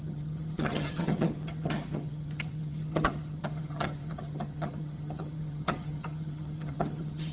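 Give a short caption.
Small clicks, taps and scrapes of a thin sheet-metal pipe cover panel being positioned and a small screw started by hand with a screwdriver.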